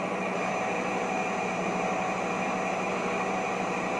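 Welding positioner's 7 HP inverter-driven rotation motor and gear reducers turning the table at top speed, a steady mechanical hum with a constant whine of several tones.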